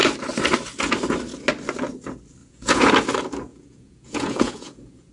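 Paper instruction sheet rustling as it is handled, in about four short bursts with quiet gaps between them.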